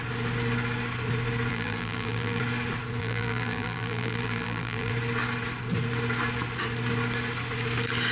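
Steady low electrical hum of a quiet room, with a couple of faint clicks about six and seven seconds in.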